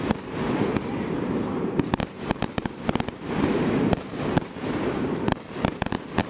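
Fireworks display: an irregular, rapid string of sharp bangs and crackling pops from aerial shells bursting, over a steady low rumble.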